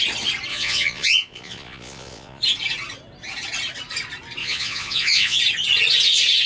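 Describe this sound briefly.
Caged pet birds chirping and squawking in a continuous, busy chatter, with short pauses here and there.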